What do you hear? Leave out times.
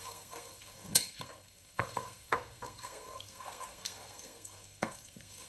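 Onion and tomato paste frying in oil in a pot with a soft steady sizzle, while a wooden spoon stirs and taps against the pot.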